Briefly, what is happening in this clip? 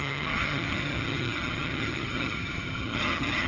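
Racing quad's (ATV's) engine revving hard and dropping off over and over as it is ridden around a dirt motocross track: the pitch climbs through each burst of throttle.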